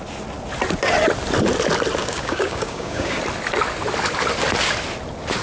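Water splashing and sloshing, broken by a few sharp knocks, as a hooked small carp thrashes at the surface while being played in and netted.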